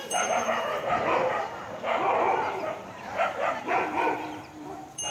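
A dog barking in several separate bursts.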